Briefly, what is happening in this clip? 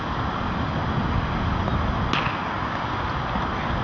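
Steady low outdoor rumble.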